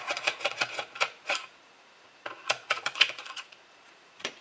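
A small screwdriver backs the last screw out of a Mastech MS6612 light meter's plastic case, making quick little clicks and ticks. They come in two bursts with a pause between, then a couple of sharper clicks near the end.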